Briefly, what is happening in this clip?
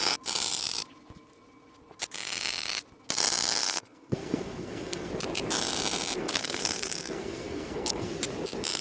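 Wire-feed MIG welder arc crackling on steel.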